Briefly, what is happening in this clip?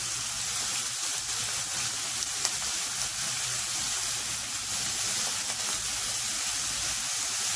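Chicken strips, green chillies and capsicum sizzling in oil in a non-stick wok: a steady frying hiss.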